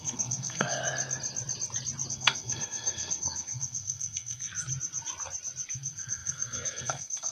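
A cricket chirping in a fast, even pulse at a steady high pitch, over a faint low hum, with a light click about two and a half seconds in.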